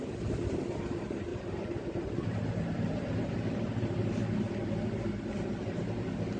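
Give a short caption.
Passenger lift car running: a steady low hum and rumble.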